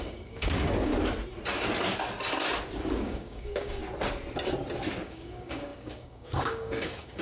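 Kitchen handling clatter: a few sharp knocks and clunks of drawers, cupboards or dishes. The loudest come about half a second in and again near the end.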